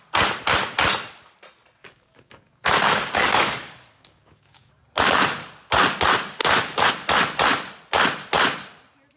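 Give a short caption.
Pistol fired in quick strings of shots, several sharp reports at a time.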